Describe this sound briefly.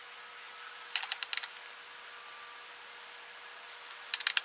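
Light taps and clicks of a makeup powder brush and plastic powder compact being handled: three quick clusters of clicks and one single click, over a faint steady hum.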